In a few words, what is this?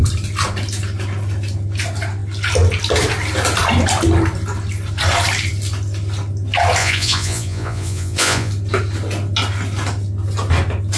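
bath water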